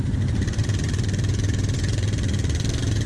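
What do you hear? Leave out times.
Kawasaki KVF 750 Brute Force ATV's V-twin engine running under load while the quad drives through muddy water.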